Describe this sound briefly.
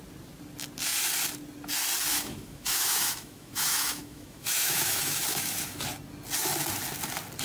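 Crunchy slime being squeezed and pressed by hand, crinkling and crackling.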